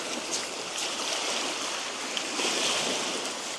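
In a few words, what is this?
water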